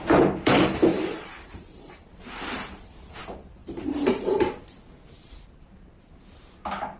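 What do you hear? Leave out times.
Camp bed being put together: the fabric rustles and scrapes as it is worked over the frame.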